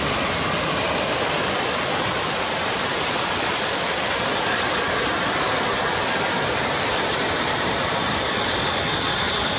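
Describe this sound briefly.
Lockheed L-1011 TriStar APU, a twin-shaft ST6L-73 gas turbine derived from the Pratt & Whitney PT6, running loud with a steady high turbine whine over rushing noise.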